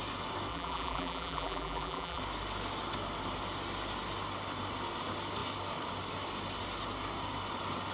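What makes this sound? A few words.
waterjet cutter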